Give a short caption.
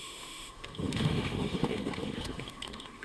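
Scuba diver breathing through a regulator underwater.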